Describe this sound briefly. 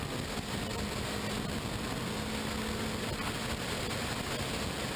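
Open-cockpit prototype race car's engine heard onboard at speed.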